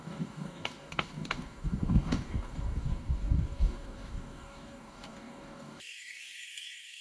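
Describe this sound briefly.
A cloth rag rubbing and rustling as hands wipe down a plastic drone body with alcohol, with a few light clicks of handling and a faint steady hum underneath.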